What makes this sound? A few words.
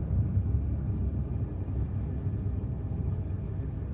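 ensemble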